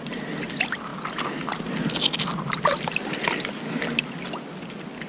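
Scattered small clicks and scrapes with light splashing of water: fishing gear and a caught fish being handled at a hole in the ice.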